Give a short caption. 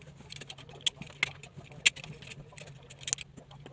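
A small blade scraping and picking at the metal threads of a wall water outlet to clear off old thread seal: irregular little clicks and scratches.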